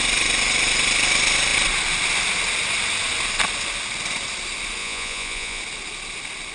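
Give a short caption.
Racing kart engine running at speed on a wet track, easing off a few times for corners and building again, with water hiss underneath. A few sharp knocks stand out.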